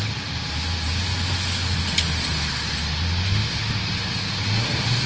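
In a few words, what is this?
jeep engine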